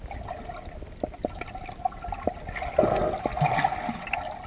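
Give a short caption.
Muffled underwater sound of moving water, picked up by a camera held below the surface, with a few sharp knocks.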